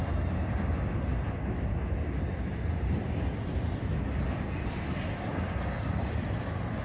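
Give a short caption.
Intermodal freight train of truck trailers on spine cars rolling past close by: a loud, steady rumble of steel wheels on the rails, with a few sharp clicks here and there.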